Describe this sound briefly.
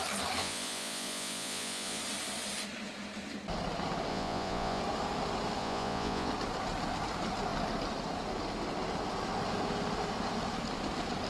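Motorised LEGO City trains running on plastic track: a steady whir of small electric train motors with the hiss and rattle of plastic wheels.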